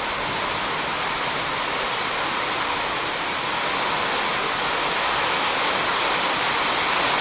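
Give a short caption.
Heavy rain falling steadily through a thunderstorm.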